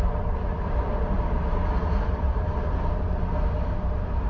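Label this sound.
vehicle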